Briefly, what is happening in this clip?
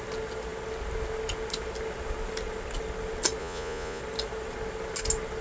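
Close-up eating sounds of chicken wings being eaten by hand: wet chewing, lip-smacking and sucking meat off the bones, with a few sharp clicks. A steady faint hum runs underneath.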